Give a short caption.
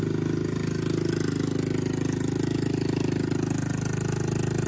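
Honda CB125E's 125 cc air-cooled single-cylinder engine running with no muffler, the bare open exhaust giving a loud, steady idle.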